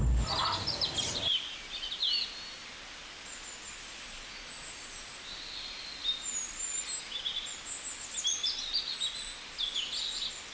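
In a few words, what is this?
birds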